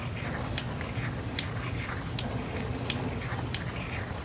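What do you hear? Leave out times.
Handheld deburring tool shaving the rough punched inside edge of a copper-nickel clad 1969 quarter. Faint, irregular little scrapes and sharp clicks as the blade cuts away the burr.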